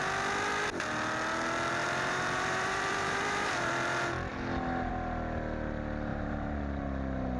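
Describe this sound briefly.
Chevrolet C7 Corvette Z06's supercharged V8, with an X-pipe exhaust, accelerating from a near standstill.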